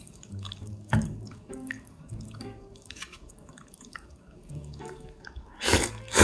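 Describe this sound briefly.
Chopsticks stirring thin wheat noodles in broth in a stainless steel bowl: soft wet sloshing and light clicks against the metal.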